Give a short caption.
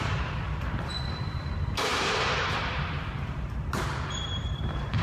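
A basketball bouncing on a hardwood gym floor: irregular thuds, each ringing on in the echo of the large hall, with a few short high squeaks between them.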